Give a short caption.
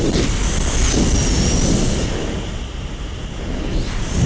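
Strong wind buffeting the microphone of a pole-mounted action camera on a paraglider in flight: a loud, gusty rumble with a faint high whistle that glides up and down.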